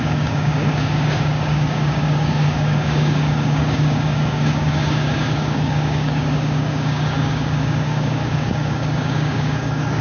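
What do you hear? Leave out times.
Steady low hum of room background noise.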